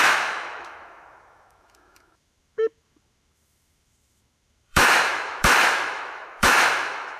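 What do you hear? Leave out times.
A .22 semi-automatic pistol firing, each shot a sharp crack with a short ringing tail.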